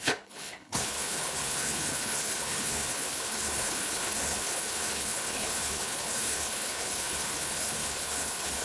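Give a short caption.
Sped-up scrubbing of a wet carpet with a long-handled brush: a scratchy hiss broken by a few short pauses.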